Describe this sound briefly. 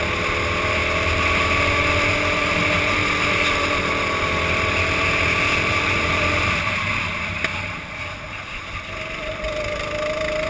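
Go-kart engine at race pace, heard through a helmet camera.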